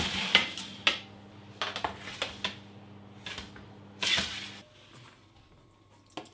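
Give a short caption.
Egg white tipped into a steel mixing bowl with a few clinks and knocks.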